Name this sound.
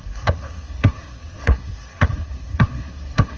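basketball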